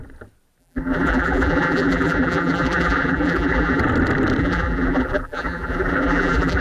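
A Nikko radio-controlled toy car drives, its electric motor and gearing running while the wheels rumble over rough pebbled concrete, heard from a camera mounted on the car. A short burst comes about a third of half a second in. Continuous running starts about half a second in and fades out near the end.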